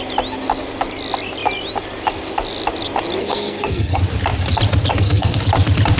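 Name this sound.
horse hooves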